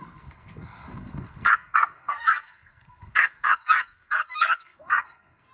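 A dog barking in short, sharp barks, about a dozen at irregular intervals, starting a couple of seconds in. A low rumbling noise comes before the barks.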